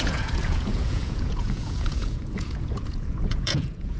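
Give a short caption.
Wind buffeting the microphone in a steady low rumble, with a few sharp clicks and knocks.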